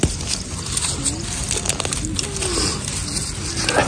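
Green garlic plants being pulled by hand from dry, cracked soil: a soft rustle of leaves with small sharp snaps and clicks of stems and clods, the loudest right at the start and again about three and a half seconds in. A row of faint short low calls from some animal sounds in the background.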